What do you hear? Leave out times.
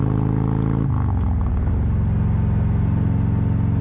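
Motorcycle engine accelerating up through the gears.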